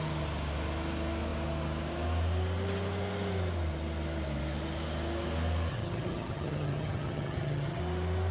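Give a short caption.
Diesel engine of a JCB wheel loader running steadily.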